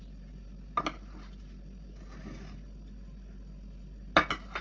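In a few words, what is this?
plates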